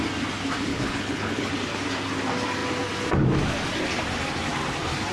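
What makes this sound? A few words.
car door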